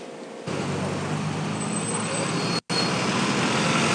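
Steady road-traffic noise from a busy city street, picked up by a live reporter's microphone. It comes in abruptly a little under a second in, after a very quiet moment, and drops out completely for an instant about three seconds in.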